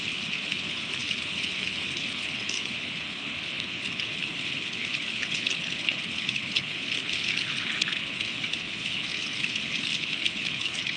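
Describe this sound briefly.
Freezing rain falling steadily: a dense hiss with many small sharp ticks of individual drops striking.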